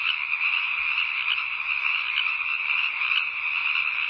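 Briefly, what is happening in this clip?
A steady chorus of frogs calling at night: dense, fast overlapping trills that go on without a break.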